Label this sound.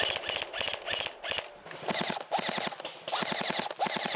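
airsoft gun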